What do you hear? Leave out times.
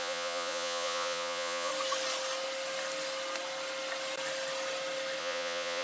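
Japanese-style hand saw cutting across a wooden strip, the teeth sawing through the wood stroke after stroke, over a steady machine hum.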